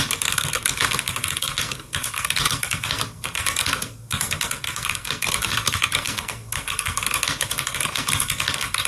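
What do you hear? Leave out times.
Fast, continuous typing on an E-DRA EK375 Pro mechanical keyboard, with stock E-DRA red linear switches under PBT keycaps on a foam-dampened PC plate: a dense stream of key clacks.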